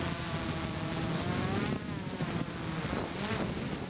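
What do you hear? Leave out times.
Gaui 330X quadcopter's brushless motors and propellers buzzing, picked up by the camera on board.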